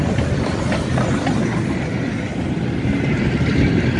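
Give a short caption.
Steam-hauled passenger train passing close by: old carriages rolling past with the rumble and clatter of wheels on rails.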